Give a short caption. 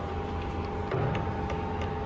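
Colchester Mascot 1600 centre lathe running, its headstock gearing giving a steady hum with a mix of whining tones.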